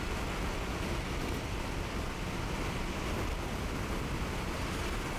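Steady rush of wind over the microphone mixed with the running engine and tyre noise of a Honda NC 750X motorcycle, a parallel-twin, cruising at about 80 km/h.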